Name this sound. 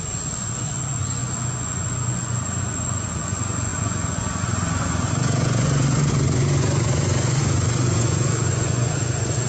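vehicle engine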